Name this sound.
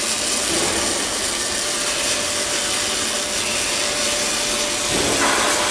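welding arc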